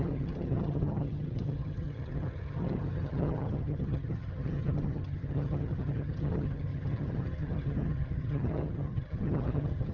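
Wind buffeting the microphone of a moving bicycle, a steady low rumble with uneven gusts.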